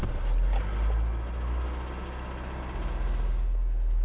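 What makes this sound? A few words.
truck engine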